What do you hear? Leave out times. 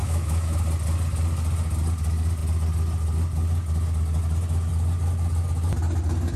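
A built 5.9-litre V8 race-truck engine idling loudly and steadily, with a deep, evenly pulsing low note.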